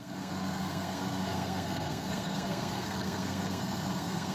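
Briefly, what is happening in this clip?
Kubota rice combine harvester running steadily, its engine and machinery making a constant hum.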